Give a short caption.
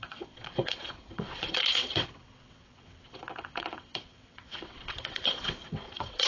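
Hands kneading, stretching and pressing a soft butter slime made by mixing Play-Doh into slime, giving irregular sticky pops and clicks, some single and some in quick clusters.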